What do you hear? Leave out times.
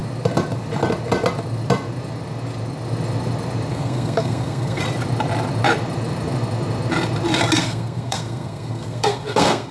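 A large metal cooking pot turned upside down on a ceramic serving plate, knocking and clinking against the plate and counter as it is set down, tapped to loosen the maqluba inside and lifted off.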